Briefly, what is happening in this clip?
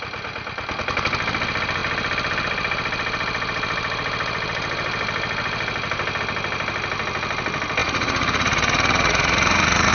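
Westwood diesel ride-on mower engine running.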